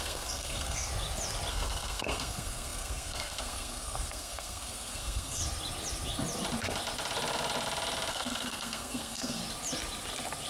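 Two sharp single knocks, about two and six and a half seconds in, over a quiet background of short, high bird chirps.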